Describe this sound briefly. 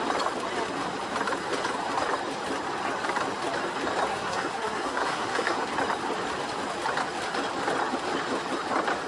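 Carriages of a 15-inch gauge miniature railway running along the track: a steady rumble of wheels on rail with scattered clicks.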